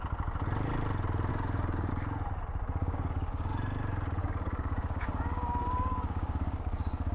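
Motorcycle engine idling with a steady, even pulse while a school bus drives slowly past close by, its engine adding a heavier low sound for a couple of seconds about half a second in.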